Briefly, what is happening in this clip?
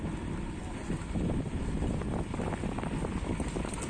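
Wind buffeting the microphone on a moving motorcycle, a loud low rumble, with the motorbike's engine running underneath.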